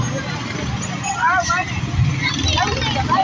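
Large truck's engine rumbling low and steady as the truck rolls slowly past, with people's voices and chatter over it.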